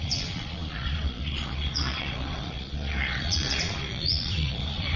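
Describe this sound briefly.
Small birds chirping: many short, high chirps repeating throughout, over a steady low background rumble.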